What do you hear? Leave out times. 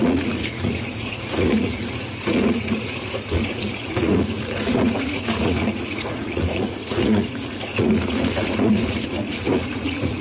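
Tap water running and splashing onto guso seaweed in a plastic colander as it is rinsed, with frequent small knocks and splashes from handling.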